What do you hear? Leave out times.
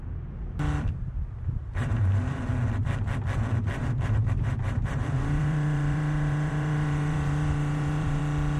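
12-volt Flojet diaphragm pump of a soft wash rig running with a steady hum.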